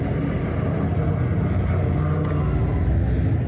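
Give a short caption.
Car engines running, a loud steady drone with no clear rise or fall.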